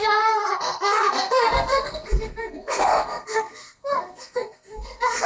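Child laughing in repeated bursts, with a few low thumps.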